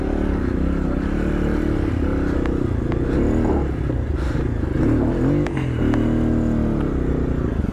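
Off-road motorcycle engine running in a low gear down a steep rocky trail, its pitch rising and falling as the throttle is opened and closed. Occasional knocks come from the tyres and chassis clattering over loose stones.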